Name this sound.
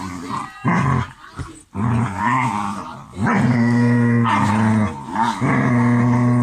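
dog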